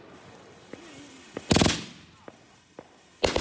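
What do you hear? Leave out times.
Aerial fireworks bursting overhead.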